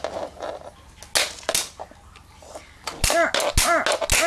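Sharp clicks and knocks of small hard objects being handled and set down on a wooden floor, a few apart at first, then a quicker run near the end, with short squeaks that rise and fall in pitch after several of the later clicks.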